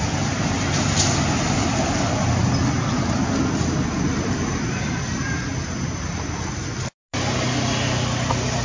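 Chorus of forest insects holding one steady, high-pitched tone over a low steady rumble, with a brief dropout about six and a half seconds in.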